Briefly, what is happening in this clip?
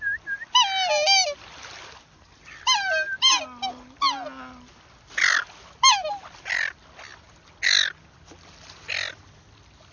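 Black swans and ducks calling at close range: a run of short, wavering honking calls.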